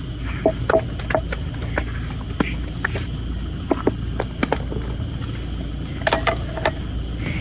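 Glass Mason jars clinking and knocking as they are handled and set down on a wooden table, in short sharp clusters. Behind them, crickets chirp steadily about twice a second.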